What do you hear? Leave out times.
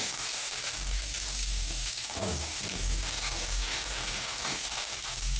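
Pulled pork and brisket slices frying on a hot flat-top griddle beside bubbling butter, a steady sizzle.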